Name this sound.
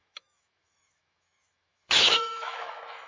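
rifle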